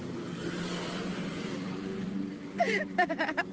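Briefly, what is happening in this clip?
Street traffic: a car engine running as it drives past, a steady low hum.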